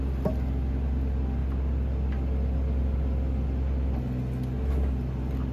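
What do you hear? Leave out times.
Bobcat 319 mini excavator's diesel engine running steadily under hydraulic load as the boom and log grapple work, with a few knocks.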